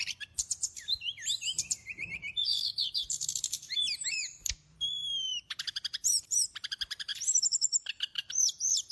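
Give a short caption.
A caged brown-chested jungle flycatcher (sikatan rimba dada coklat) singing almost without pause: a rapid, varied run of high whistled phrases and trills, broken by a few short gaps.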